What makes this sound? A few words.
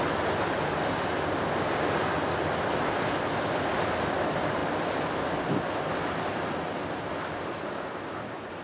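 wind noise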